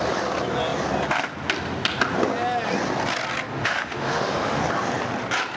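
Skateboard wheels rolling and carving on a concrete bowl, with a few sharp clacks about one and a half seconds in.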